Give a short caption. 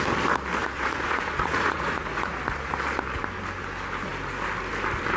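Audience applauding.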